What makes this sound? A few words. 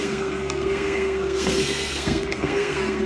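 breathing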